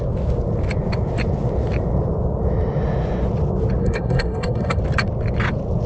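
Small sharp clicks and light scrapes of ice-fishing tackle being handled, irregular and scattered, the loudest a little over four and a half seconds in, over a steady low rumble.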